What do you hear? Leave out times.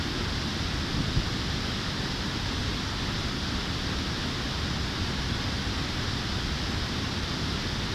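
Water pouring over a low concrete weir into a stream: a steady, unbroken rushing.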